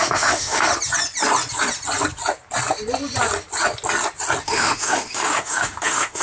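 A cow being milked by hand: quick squirts of milk hissing into a metal pail in a steady rhythm, about four a second.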